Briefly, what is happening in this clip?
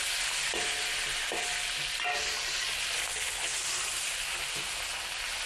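Shrimp sizzling in hot oil in a wok, the sizzle slowly fading.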